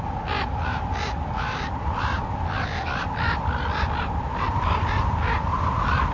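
Crows cawing over and over in short, harsh calls, about two or three a second, over a steady rushing background.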